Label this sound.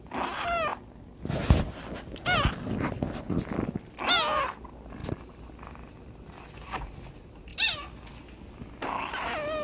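kitten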